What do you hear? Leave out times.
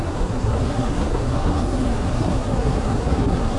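2006 Ducati Monster 620's air-cooled V-twin engine running steadily at an even cruising speed, with a constant rush of wind noise over it.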